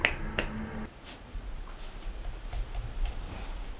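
Fingers snapping: two sharp snaps about a third of a second apart, then a fainter third.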